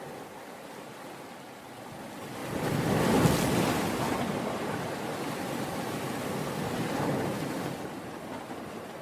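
Sea waves washing in, one swell building to a peak about three seconds in and then slowly receding.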